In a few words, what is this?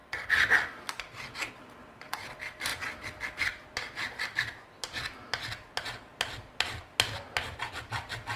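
hand file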